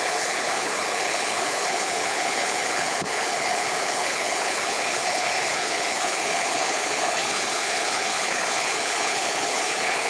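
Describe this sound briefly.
Shaper Origin handheld CNC router running steadily while cutting box joints in plywood: an even motor whir and airy hiss with no changes in load.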